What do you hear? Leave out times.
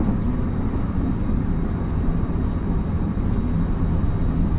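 Running noise inside a JR West 223 series 2000-subseries electric train car at speed: a steady, loud rumble of wheels on rail.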